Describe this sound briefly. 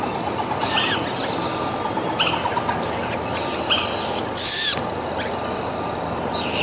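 Great grey owls calling at the nest.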